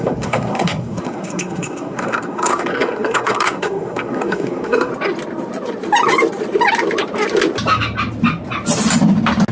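Clicks, knocks and rattles of a plastic power-tool case and tools being handled and unlatched, with a few faint animal calls mixed in.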